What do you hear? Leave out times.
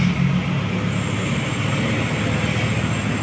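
Loaded heavy diesel truck pulling up a steep grade, its engine running steadily under load and growing louder as it approaches and comes alongside.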